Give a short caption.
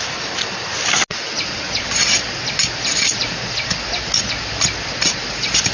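Scattered light clicks and knocks with some scraping, a dozen or so irregular strokes of handwork.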